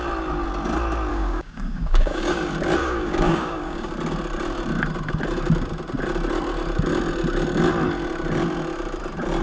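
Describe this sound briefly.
Dirt bike engine running over a rough trail, its pitch rising and falling repeatedly with the throttle, under the rattle and scrape of the bike over rocks and roots.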